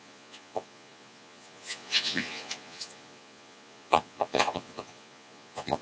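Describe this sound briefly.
Metal etching needle scoring lines into an acrylic drypoint plate through a taped-on paper drawing: faint short scratches and clicks in three small clusters.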